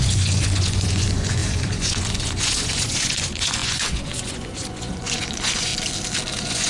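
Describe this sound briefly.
Aluminium foil wrapper being crinkled and peeled open by hand.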